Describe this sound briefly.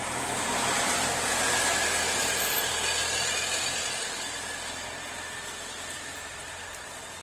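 CNG-powered New Flyer low-floor city bus pulling away from a stop and driving off.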